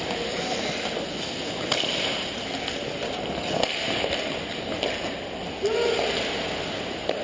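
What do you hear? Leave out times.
Ice hockey play close to the net: skates scraping and carving on the ice, with scattered sharp clacks of sticks and puck against the ice and boards, in the echo of an indoor rink.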